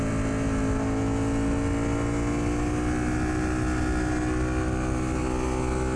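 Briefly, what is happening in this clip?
Ducati Monster 821's L-twin engine pulling under way.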